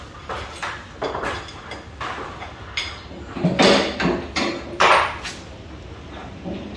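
Scattered metal knocks and clanks from hands and tools working at a steel two-post car lift column. The two loudest come about four and five seconds in.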